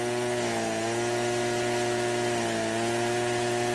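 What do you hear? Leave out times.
Handheld leaf blower's small engine running low.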